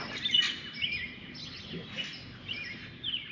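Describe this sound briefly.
Songbirds singing and chirping, in many short repeated calls, over a faint outdoor hum.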